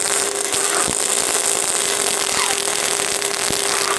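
MIG welding arcs from a Smart Mix 232 welder crackling steadily, one gun running gasless flux-core wire and the other gas-shielded ER70S-6 wire, over a steady hum with a few sharp ticks.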